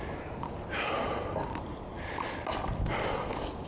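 Hard breathing close to a body-worn microphone during a handball rally, with a few short sharp knocks in the second half from the ball and the players' feet on the court.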